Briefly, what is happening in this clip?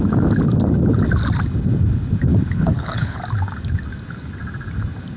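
Water sloshing and splashing.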